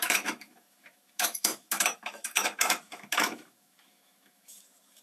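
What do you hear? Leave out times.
Metal wrenches clicking and clinking on brass fittings as pressure gauges are tightened into their brass blocks. The clicks come in quick runs.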